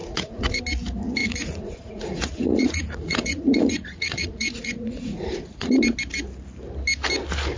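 Metal detector pinpointer beeping on and off, among repeated sharp clicks and knocks.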